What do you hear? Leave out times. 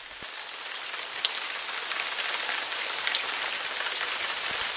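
Steady heavy rain falling.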